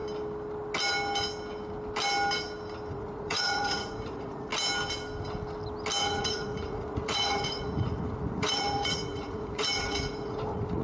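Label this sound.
crossing bell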